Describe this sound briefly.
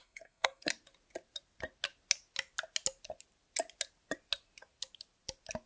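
Water sloshing inside a clear plastic bottle as it is tipped back and forth by hand: quick, irregular plops and gurgles, with a few short pauses.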